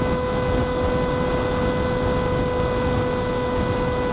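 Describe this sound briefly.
Brushless electric motor (Emax 2805 2800kv) spinning a small APC 5x5E propeller, a steady high whine heard from on board the flying wing, with wind rushing over the camera.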